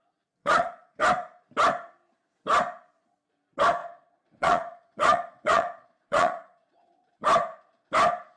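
A corgi barking repeatedly: about fourteen short, sharp barks at an uneven pace, some a second apart and some quicker.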